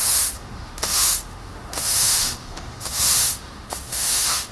Nürtingen, Deutschland - Swabian 'Kehrwoche'
PCM-D50
...when it's our week to clean the communal areas
Nürtingen, Germany